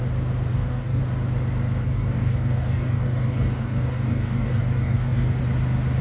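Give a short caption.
Diesel-electric freight locomotives approaching with their engines running in a steady low drone that grows gradually louder as they near.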